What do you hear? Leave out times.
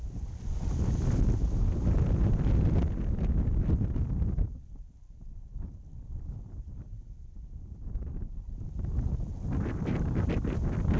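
Wind buffeting the phone's microphone in gusts.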